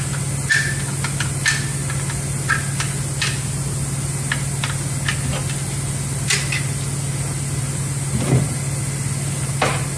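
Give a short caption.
Hand caulking gun being worked while laying a bead of silicone: scattered sharp clicks and light knocks from the trigger and plunger rod and from handling the gun against the panel. A steady low hum runs underneath.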